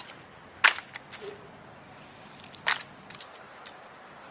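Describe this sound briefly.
Cleaver chopping boneless goat meat on a wooden tree-stump block.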